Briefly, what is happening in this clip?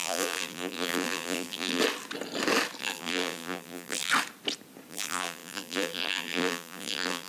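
Close-miked crunching of crispy breaded fried onion rings being bitten and chewed.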